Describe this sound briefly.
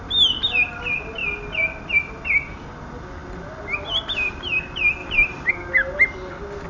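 Male green leafbird (cucak ijo) singing: fast runs of high, clear, down-slurred whistled notes.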